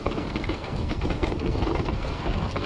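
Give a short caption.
Electric mountain bike riding fast down a dirt trail: a steady rush of wind over the microphone with tyre noise and a constant clatter of knocks and rattles from the bike over bumps and roots.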